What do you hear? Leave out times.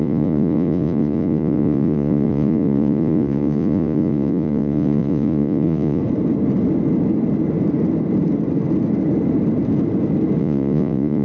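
Steady cabin noise inside a Boeing 737-800 in flight: the dense low rush of its CFM56-7B turbofan engines and the airflow over the fuselage.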